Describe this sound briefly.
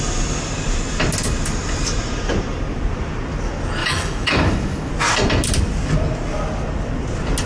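Socket wrench tightening an M12 bolt on an aluminium busbar clamp connector, working hard against it: scattered sharp metallic clicks and knocks, some in small clusters, over a steady low hum.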